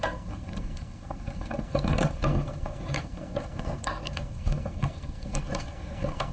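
Insulated copper wires scraping and tapping against a steel electrical box as they are bent and bundled together by hand: irregular small clicks and rustles, busiest about two seconds in.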